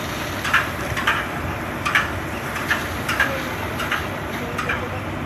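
Fire hose sending a water jet, a steady rushing noise, with about eight short high chirps scattered through it.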